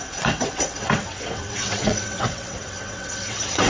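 Kitchenware being handled: about five sharp knocks and clicks, the loudest near the end, over a faint steady hum.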